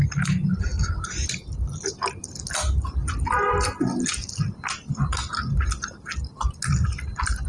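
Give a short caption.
A person chewing a mouthful of rice and curried food close to the microphone, with many short sharp mouth clicks throughout.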